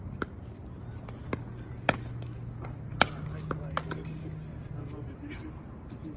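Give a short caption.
Pickleball paddles striking a hard plastic ball in a long doubles rally, with the ball bouncing on the court.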